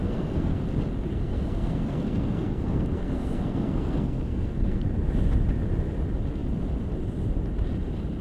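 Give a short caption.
Wind rushing over a camera microphone during paraglider flight: a steady, low, buffeting rumble of airflow.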